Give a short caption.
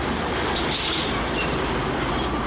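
Heavy diesel cargo trucks running close by on a busy road, their engines a steady low drone over traffic noise.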